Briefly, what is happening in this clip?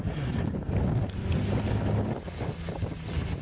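Engines of old rally cars being driven hard on a loose gravel course, one car after another, with tyre and wind noise underneath.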